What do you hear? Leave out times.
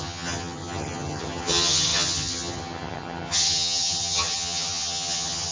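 Small automatic paper plate forming machine cycling.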